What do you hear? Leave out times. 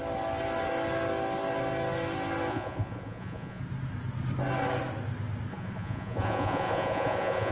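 Diesel freight locomotive sounding its chime air horn in several long blasts as it passes, over the steady low drone of its engine.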